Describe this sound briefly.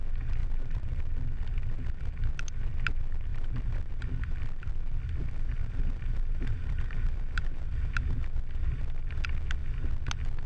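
Muffled low rumble and wind buffeting from a vehicle driving over a rough dirt and gravel road, picked up by a GoPro Hero 3 mounted on the hood, with scattered sharp ticks.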